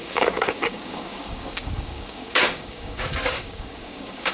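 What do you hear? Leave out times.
Minced meat and onions sizzling steadily on a hot griddle plate over a gas grill.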